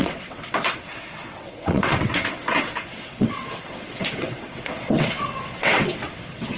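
Footsteps and knocks on a wooden plank floor, about a dozen uneven thuds with a few short creaks between them and one sharp, loud knock near the end.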